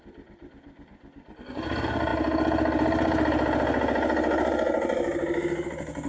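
Dirt bike engine pulsing quietly at low revs, then opened up sharply about one and a half seconds in and running loud and steady under throttle as the bike climbs the trail.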